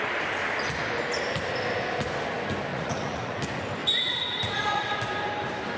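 A basketball bouncing on a wooden court in a large, echoing sports hall, against a steady background of voices. A brief high squeak comes about three and a half seconds in.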